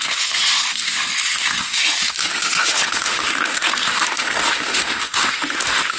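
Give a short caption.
Water pouring and trickling on and off, with a few sharp knocks.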